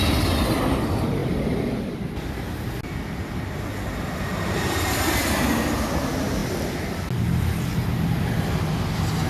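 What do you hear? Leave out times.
Busy road traffic: motorbikes and cars passing close by in a steady stream, with a falling engine whine each time one goes past, several times over, over a low engine drone.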